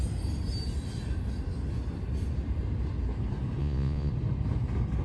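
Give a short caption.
Double-stack intermodal freight train's well cars rolling past at speed: a steady, loud rumble of wheels on rail.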